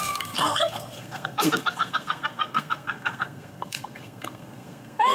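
A person retching and spewing milk onto pavement, with a short noisy splash at the start, then a quick run of high-pitched laughing pulses, about six a second, lasting under two seconds. A brief rising-and-falling cry near the end.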